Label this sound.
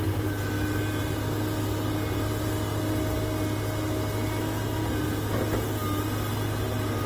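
excavator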